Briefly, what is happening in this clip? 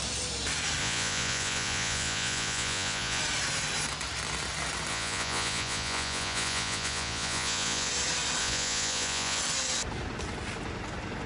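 Metalworking on a steel office-chair base with an electric angle grinder and a welder: a steady rough hiss with scattered crackles and clicks.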